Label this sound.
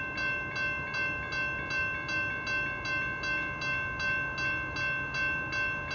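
crossing bell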